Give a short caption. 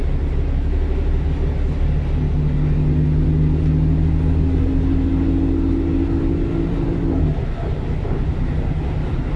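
Diesel bus engine and driveline heard from inside the passenger saloon, pulling up through the gears.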